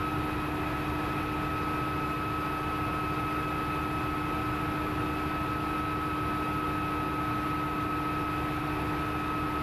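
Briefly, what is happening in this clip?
Bell OH-13 Sioux helicopter's piston engine and rotor heard from inside the cockpit in steady cruise: a constant loud drone with a steady whine on top, unchanging throughout.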